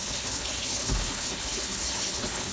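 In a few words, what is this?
water tap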